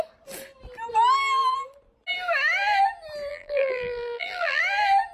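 A girl wailing and crying in a high voice, several drawn-out cries that rise and fall in pitch, the last held long. It is put-on crying, acted for a prank.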